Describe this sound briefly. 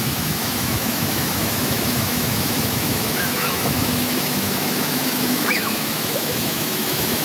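Water showering steadily from an overhead rain fountain onto wet paving and a drain grate: an even, unbroken hiss of falling drops.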